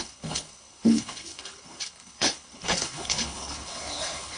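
A few separate knocks and clicks, spaced irregularly about half a second to a second and a half apart, with a faint low hum from about halfway.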